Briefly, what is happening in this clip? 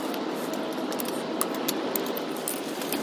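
Light metallic clicks and clinks, a handful scattered through, from hands working on a small motorcycle carburetor, over a steady low hiss.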